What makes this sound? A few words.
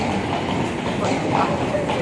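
footsteps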